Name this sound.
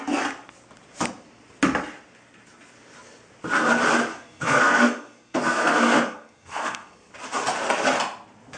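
trowel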